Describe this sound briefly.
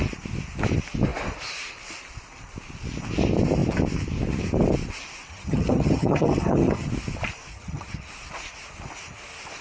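Footsteps of someone walking on a concrete alley.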